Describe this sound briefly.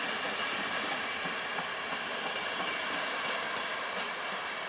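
A freight train of loaded open hopper wagons hauled by an electric locomotive rolls past.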